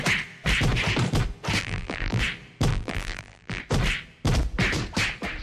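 A rapid series of whacks and thumps, about two or three a second, each short and fading quickly.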